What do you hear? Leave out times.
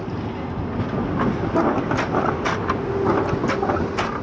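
Konstal 13N tram passing close by on curved track through a junction.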